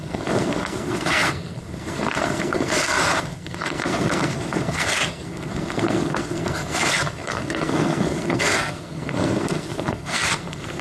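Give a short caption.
Hands raking, scooping and crumbling dry powdered cement and soil.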